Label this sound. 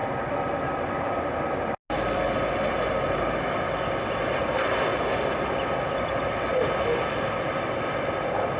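dog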